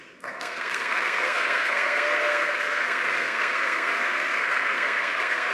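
Audience applauding steadily, starting about half a second in.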